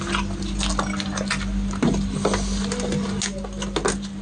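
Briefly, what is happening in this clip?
Close-miked eating of cooked giant freshwater prawns: wet chewing and lip smacks, and irregular sharp cracks and crackles as the prawn shells are broken apart and peeled by gloved hands. A steady low hum runs underneath.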